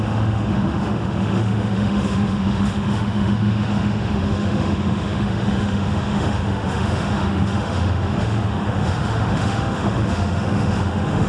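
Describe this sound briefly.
Freight train cars rolling past, a steady rumble of steel wheels on the rails.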